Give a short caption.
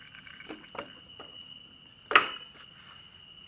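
Metal clinks and taps of hand tools on a Yamaha Vega ZR's engine case as the clutch cover is worked off.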